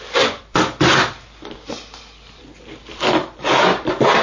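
Steel notched trowel scraping thin-set mortar across foam backer board in short strokes, with a pause in the middle, then a hand rubbing a pipe-seal patch flat into the mortar.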